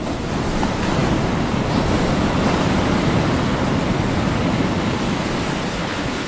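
Steady rushing water-like noise, like surf or a boat's wake. It swells in at the start and fades down near the end.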